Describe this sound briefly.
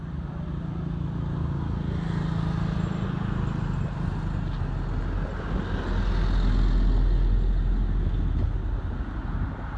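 A motor vehicle passing close by.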